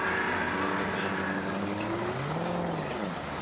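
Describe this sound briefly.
Outboard motors on bass boats running at low speed, a steady engine drone with a few brief revs that rise and fall in pitch.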